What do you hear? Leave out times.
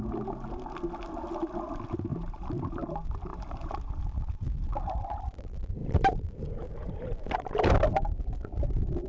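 Underwater noise picked up by a camera held beneath the sea surface: a steady low rumble with gurgling water, broken by a few short, sharp swishes or knocks.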